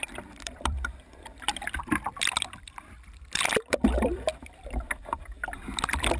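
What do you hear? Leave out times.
A board-mounted action camera is knocked and handled, with intermittent splashing and sloshing water.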